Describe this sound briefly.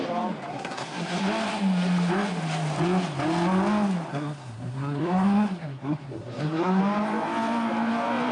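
Peugeot 206 hillclimb car's engine under hard throttle close by, its note rising and falling again and again as the driver accelerates, lifts and changes gear through the turns. A hiss of tyres on the loose gravel surface runs under it.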